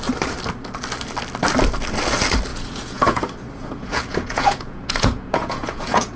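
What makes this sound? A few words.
plastic wrapping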